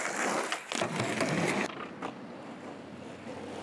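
Skateboard wheels rolling over rough pavement, with a few sharp clacks of the board about a second in. After an abrupt change at about two seconds, quieter rolling noise follows and slowly grows louder.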